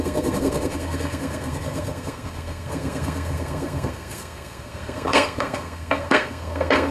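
Wax crayon rubbing on paper in quick back-and-forth strokes, colouring in a small area. Near the end come a few light clicks and knocks as crayons are put down and picked up.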